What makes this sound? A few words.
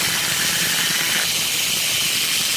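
drill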